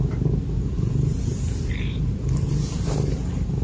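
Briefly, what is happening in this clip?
Domestic cat purring steadily.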